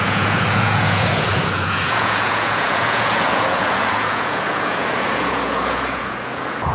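Road traffic on a main road: cars passing at speed, a steady rushing noise of tyres and engines. The sound changes abruptly about two seconds in and again near the end.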